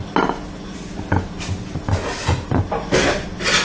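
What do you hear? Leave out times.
Hands rolling stuffed grape leaves on a plate: irregular light taps and clicks against the dish, with short rustles of the leaves.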